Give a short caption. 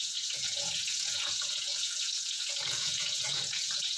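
Red snapper heads sizzling steadily in hot oil in a wok.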